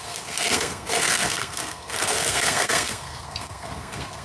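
Soft rustling and crinkling handling noises in a few short spells, with quiet gaps between.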